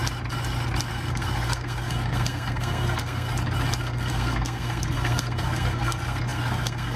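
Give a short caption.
Belt-driven metal lathe running at low speed, taking a light cut on the outside diameter of a split piston ring. A steady low hum.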